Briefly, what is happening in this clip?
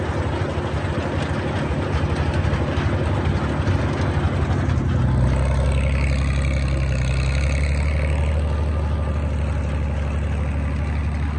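Farm tractor engine running steadily while towing a hay mower across a field, its note shifting in pitch and loudness a few times.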